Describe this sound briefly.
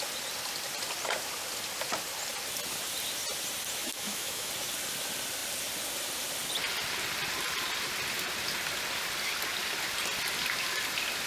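Steady rain-like hiss of outdoor background noise, broken by scattered sharp clicks and knocks.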